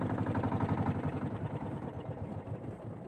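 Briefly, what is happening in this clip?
A small outrigger boat's inboard engine runs with a rapid, even chugging.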